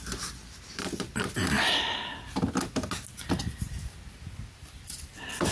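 Scattered light knocks and clicks from a pleated cabin air filter being handled and pushed against a plastic cowl opening, with a brief scraping rustle about one and a half seconds in and a sharper click near the end.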